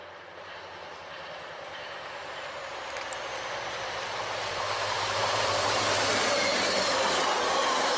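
Passenger train of bilevel cars approaching and passing close by: a rush of wheel and rail noise that grows steadily louder over about six seconds, then holds as the cars go by.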